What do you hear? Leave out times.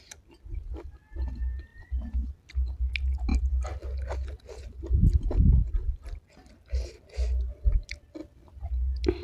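Close-miked chewing and mouth sounds of someone eating nasi tiwul (cassava rice) with vegetables and sambal by hand, with small clicks and some crunching.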